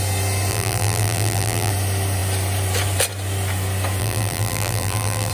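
Bobcat MT100 mini track loader's engine running steadily under hydraulic work, with one sharp clank about halfway through.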